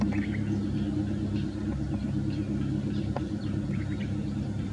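A steady low engine hum, with faint short high chirps now and then over it.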